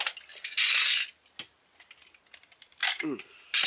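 Hard plastic toy parts clicking, rattling and rubbing as they are handled and popped apart, in several short bursts.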